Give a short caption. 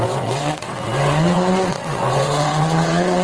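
Rally car engine accelerating hard, its pitch climbing in several runs that each break off and restart lower as the gears change.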